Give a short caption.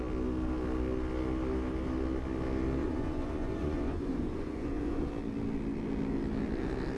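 Kawasaki Z250's parallel-twin engine running while the bike cruises on the road, heard close up with wind noise on the helmet microphone.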